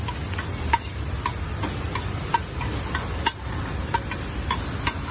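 Steel spatula clicking and scraping on a flat griddle as chopped onions and vegetables are stirred: a string of short, sharp metallic taps with a slight ring, roughly two to three a second.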